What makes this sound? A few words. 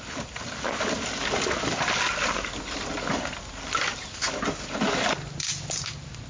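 handling noise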